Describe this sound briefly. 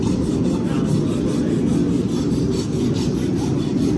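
Hoof trimming on a pony's overgrown hoof: sharp clicks and scraping from hoof nippers and a hoof knife.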